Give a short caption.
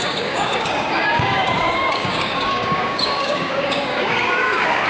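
Live basketball game sound in a gym: a basketball bouncing on the hardwood court with sharp knocks, short high squeaks that slide in pitch, and voices of players and crowd.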